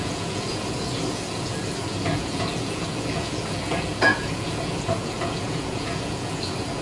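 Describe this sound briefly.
A spatula stirring chicken adobo in a cooking pot, with scattered clicks and knocks against the pot.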